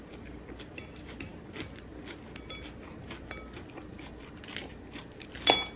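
Close-up chewing and crunching of a salad with crispy onions, with small clicks throughout and one sharper clink about five and a half seconds in.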